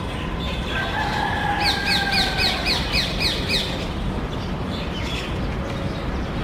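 Common myna calling: a quick run of about eight sharp, falling notes, roughly four a second, over a steady low background rumble.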